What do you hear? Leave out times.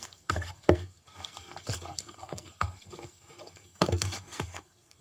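Metal spoon stirring and scraping flour and water into a thick idli batter in a plastic container.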